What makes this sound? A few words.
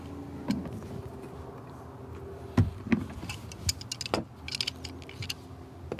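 pliers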